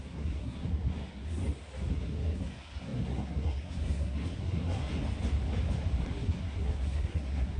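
Express train's passenger coaches running past close by: a loud, steady rumble of steel wheels on the rails, with brief dips and faint clacks every second or two as the wheels cross rail joints.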